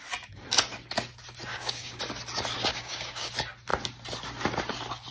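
Cardboard packaging being handled and opened by hand: irregular rustling, scraping and small clicks of cardboard flaps and box edges, over a faint steady low hum.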